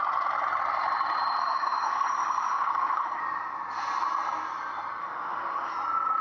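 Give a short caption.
OO gauge Class 37 model diesel locomotive running along the track onto the turntable: a steady noise from its motor and wheels on the rails.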